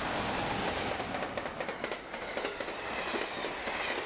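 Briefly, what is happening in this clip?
Electric passenger train approaching and passing close by, its wheels clicking over rail joints. After a sudden cut, an Amtrak Acela Express trainset rolls past steadily.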